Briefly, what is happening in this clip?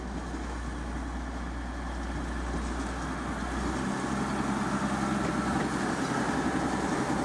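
TransPennine Express Class 185 diesel multiple unit passing.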